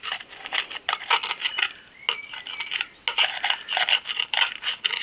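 Oily hands handling and rubbing a sludge-caked oil filter part: many small, irregular scratching and crackling clicks.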